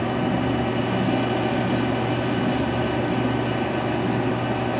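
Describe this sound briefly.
Robinair AC recovery/recharge machine running its vacuum pump with a steady hum, evacuating a car's air-conditioning system after a compressor replacement, ahead of the leak test and refrigerant charge.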